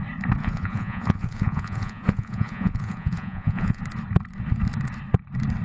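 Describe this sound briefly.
Dog sled gliding over a snow trail: a steady scraping hiss of the runners on the snow over a low rumble, with frequent small knocks as the sled jolts along.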